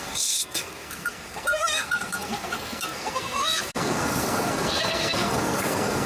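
Goats bleating: several short, wavering calls close by in the first few seconds. About four seconds in, a steady hiss takes over, with a few fainter bleats.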